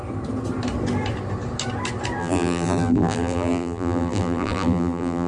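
Small plastic clicks and handling noise from a white plastic Wi-Fi security camera and its parts being handled, with one louder knock about two and a half seconds in.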